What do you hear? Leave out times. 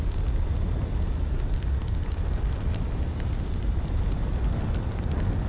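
Steady low rumbling noise, strongest in the deep bass, with faint scattered clicks throughout.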